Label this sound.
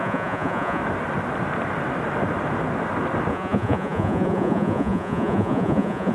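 wind noise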